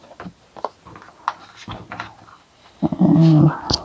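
Tarot cards being shuffled by hand: faint, scattered soft flicks and taps of card stock. About three seconds in comes a louder voiced sound, a hum or whine just under a second long.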